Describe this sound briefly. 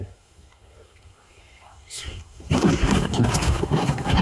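Close handling noise.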